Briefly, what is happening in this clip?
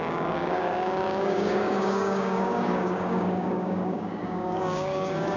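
Several GT300/ST300 class race car engines at high revs, their notes climbing as the cars accelerate and dropping at gear shifts and under braking, overlapping as the pack passes.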